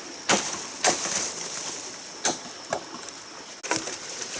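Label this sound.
bamboo cutting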